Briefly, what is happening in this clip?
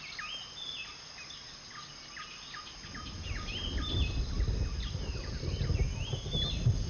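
Tropical rainforest ambience.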